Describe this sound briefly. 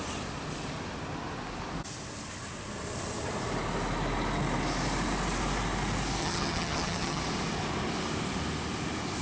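A tour bus, cars and motorcycles driving past on a road, their engines running, with one engine rising in pitch as it accelerates and a horn toot.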